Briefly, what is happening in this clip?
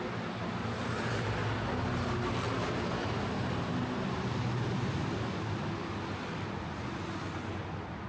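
City road traffic running steadily past, with engine hum under the tyre noise.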